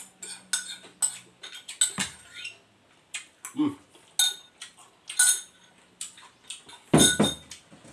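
A metal fork clinking and scraping against a noodle bowl in quick, irregular clicks, with slurping and chewing as noodles are eaten from the bowl held at the mouth. The loudest clatter comes about seven seconds in.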